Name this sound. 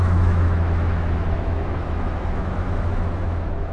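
ambient rumble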